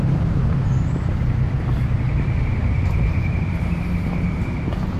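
Steady low rumble with an insect's thin, even high-pitched trill. The trill starts about two seconds in and stops about three seconds later.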